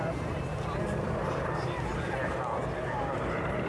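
Piston engines of two vintage aircraft, a Beech Staggerwing and a companion monoplane, droning steadily overhead as they fly past together, with voices talking over the engine sound.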